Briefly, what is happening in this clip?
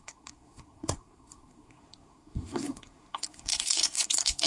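Light taps and clicks of cards being handled.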